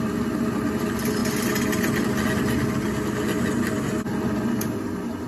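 Drill press motor running steadily while a small pilot bit is fed down into a square steel tube, drilling a pilot hole; the cutting adds a harsher, higher grinding noise from about a second in. Near the end the bit is raised out of the steel.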